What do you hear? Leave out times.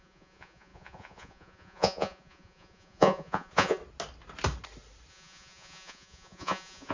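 Hard plastic clicks and knocks as clear OXO POP canisters and their push-button lids are handled and snapped shut on a stone counter.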